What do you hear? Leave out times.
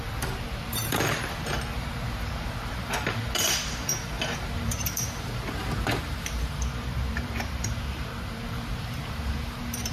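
Steel transmission parts clinking and clanking as they are handled inside and around the gearbox case.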